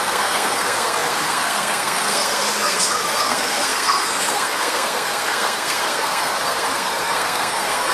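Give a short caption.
Aquarium aeration: air bubbling up from an air stone through the tank water, a steady rushing noise without a break.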